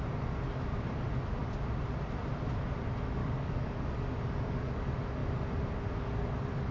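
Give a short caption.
Steady in-flight cockpit noise of a Bombardier Challenger 350 business jet: a dense low rumble of airflow and engines with a constant hum running through it, and a few faint ticks.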